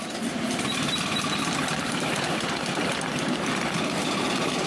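A 5-inch gauge miniature steam locomotive running past with loaded riding cars: a fast, steady clatter of exhaust beats and wheels on the rails, growing louder over the first second.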